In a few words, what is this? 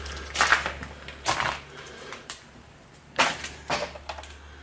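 footsteps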